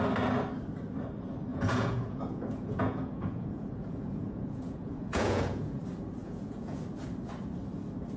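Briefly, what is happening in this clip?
A few separate knocks and clatters of things being handled in a kitchen.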